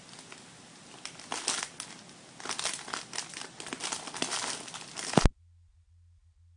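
Cat rummaging with its head in a canvas tote bag, the fabric and the pens and tape inside rustling and crinkling in irregular bursts. About five and a half seconds in, the rustling cuts off abruptly and a loud, steady low hum takes over.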